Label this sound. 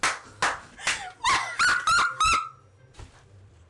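laughter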